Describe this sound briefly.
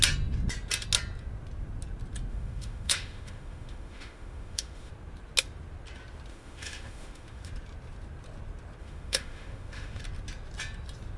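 Sharp metal clicks and clinks as a tripod gas-canister camp stove is unfolded and fitted together.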